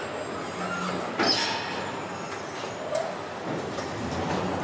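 Steady machinery noise of a robotic car body assembly line, with short squeals and clicks and one brief loud burst about one and a half seconds in.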